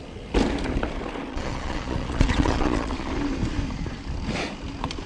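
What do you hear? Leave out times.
Mountain bike rolling fast down a dirt bike-park trail.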